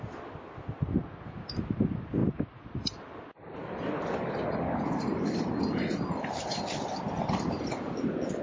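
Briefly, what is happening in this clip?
Metal climbing gear on a harness clinking (carabiners, cams and nuts), with scuffing against the granite as the climber moves up the crack.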